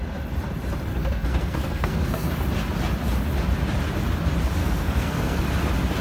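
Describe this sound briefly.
Freight train wagons rolling past: a steady clatter of steel wheels on the rails.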